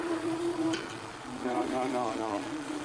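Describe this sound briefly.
A person's voice holding long notes at steady pitches, stepping down from one note to the next.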